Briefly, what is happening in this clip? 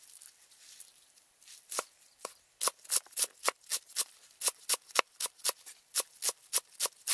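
Cleaver chopping green onions on a thick round wooden chopping block.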